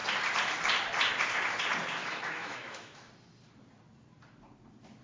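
Audience applauding, many claps together, dying away about three seconds in and leaving quiet room tone.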